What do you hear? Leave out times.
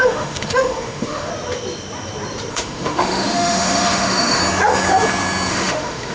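A click.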